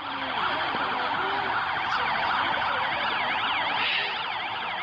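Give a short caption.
Several vehicle sirens sounding together, overlapping fast up-and-down yelping sweeps that run on steadily.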